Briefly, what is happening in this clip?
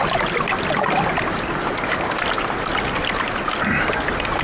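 Gravel rattling in a plastic gold-panning classifier sieve as it is shaken in shallow water, sifting fine material into the gold pan beneath.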